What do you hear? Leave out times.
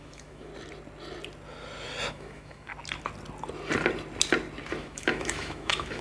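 Close-miked chewing and lip-smacking of a person eating rice and fish curry by hand.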